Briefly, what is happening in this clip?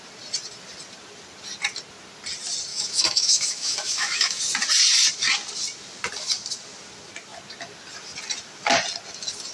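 Paper and card being handled: photographs and art prints shuffled, slid and rustled, with a few sharp taps.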